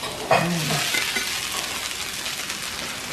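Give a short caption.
Steak and vegetables sizzling on a hot griddle, a steady frying hiss.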